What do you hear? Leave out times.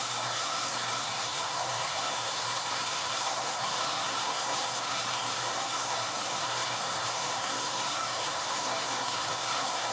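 Small belt sander running steadily with a motor hum and abrasive belt noise, grinding the corner of a thin aluminum plate toward a steel radius template.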